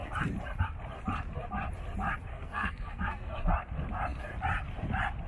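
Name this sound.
dog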